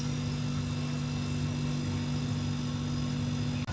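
Steady low electrical hum with a faint hiss, which cuts off with a slight click just before the end.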